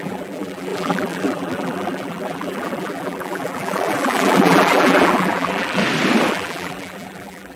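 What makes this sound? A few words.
sea waves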